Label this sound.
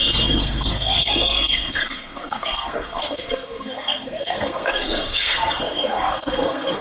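computer mouse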